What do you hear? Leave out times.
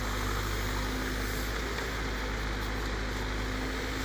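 Heavy diesel engines running steadily as a Terex backhoe loader works its rear backhoe arm beside a tipper truck.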